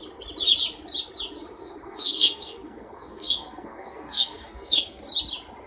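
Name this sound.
sparrow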